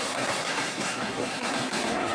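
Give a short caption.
Freight train of covered hopper cars rolling past on a curve: continuous clatter and rumble of steel wheels over the rails.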